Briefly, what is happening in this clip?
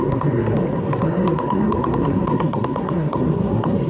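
Paintbrush clicking against a small plastic paint cup while paint is dipped and stirred: a run of quick, light, irregular clicks in short clusters, over a steady low background rumble.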